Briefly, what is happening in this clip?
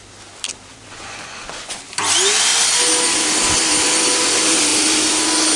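Scattered handling clicks and knocks.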